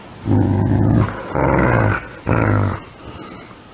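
Dog growling in play three times while tugging on a rope toy, each growl short and rough.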